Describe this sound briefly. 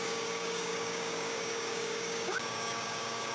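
A block-shaped wooden mallet knocking a pine crossbeam down into the notches of curved table legs.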